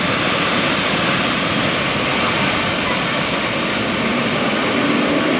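Steady rushing noise of a landslide, wet earth and muddy water pouring down a hillside.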